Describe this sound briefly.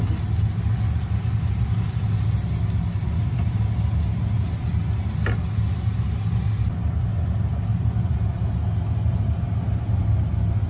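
A steady, unbroken low rumble, with a few faint clicks as a wooden spatula stirs noodles and vegetables in a frying pan.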